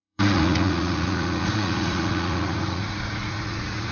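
Engine of a Unimog 404 S trial truck running steadily at low, even revs as it crawls through the section, easing off slightly toward the end.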